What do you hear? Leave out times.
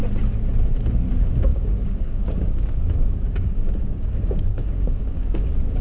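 Four-wheel drive's engine running at low speed as it crawls up a rocky track, with knocks and creaks from the vehicle working over the rocks.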